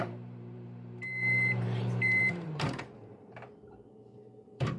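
Microwave oven running with a steady hum, then beeping twice; right after the second beep the hum winds down, and a sharp click follows, typical of the door being opened. A couple more knocks come near the end.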